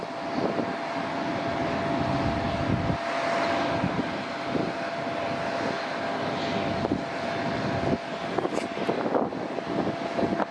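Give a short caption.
Airbus A330-900's two Rolls-Royce Trent 7000 turbofans at climb thrust, heard from the ground as the airliner climbs away after takeoff: a dense jet rumble that rises and dips unevenly, with one steady pitched tone held in it.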